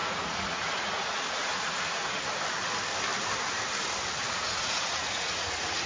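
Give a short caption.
Märklin H0 F 800 model locomotive running with its Alpine Express train: a steady whirr and rumble of the motor and wheels on metal track.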